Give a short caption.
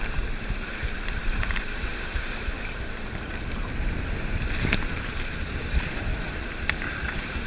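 A wakeboard carving across a boat's wake: steady rushing water and spray with wind on a chest-mounted action camera, and scattered sharp ticks.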